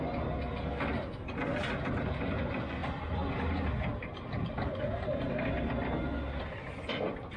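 Electric trailer winch running under load, pulling a pickup up the trailer deck: a motor hum with a wavering whine and occasional clicks, stopping about six and a half seconds in.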